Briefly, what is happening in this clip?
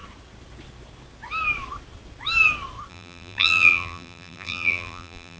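Young kitten mewing over and over.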